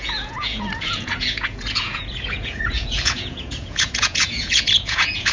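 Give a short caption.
Budgerigars chattering, a continuous stream of quick chirps and warbles, with many small clicks mixed in.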